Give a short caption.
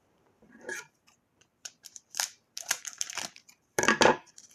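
Thin clear plastic wrap crinkling and tearing as it is peeled off a mini 3x3 speed cube by hand, in irregular crackly bursts with a few louder crackles.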